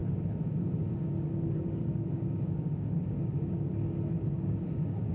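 Airbus A320 cabin noise while taxiing: a loud, steady low rumble of the engines at taxi power, with a faint hum that fades in and out.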